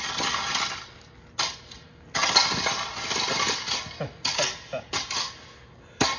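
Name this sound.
rake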